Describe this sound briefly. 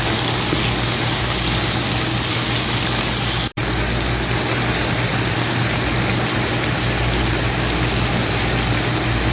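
Mutton gravy sizzling and simmering in the pan: a steady oily hiss with a few sharp pops, over a low steady hum.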